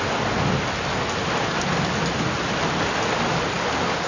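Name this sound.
rain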